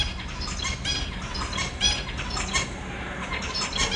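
Finches calling: a quick run of short, sharp chirps, several a second, overlapping one another.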